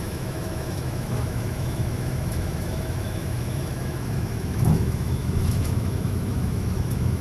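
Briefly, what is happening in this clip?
A tour coach in motion, heard from inside the cabin: a steady low engine hum and road noise, with a few light clicks.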